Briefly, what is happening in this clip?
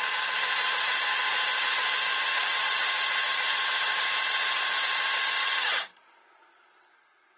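Cordless drill spinning the milling spindle of a lathe cross-milling attachment while the cutter is fed along a hex brass bar.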